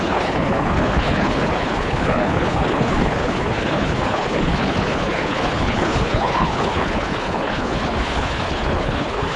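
Whitewater rapids rushing steadily around an inflatable raft, with wind buffeting the microphone.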